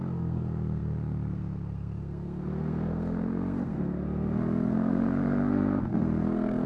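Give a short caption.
KTM 1290 Super Duke R's V-twin engine under way, its note rising in repeated sweeps that break off and fall back, as with throttle and gear changes.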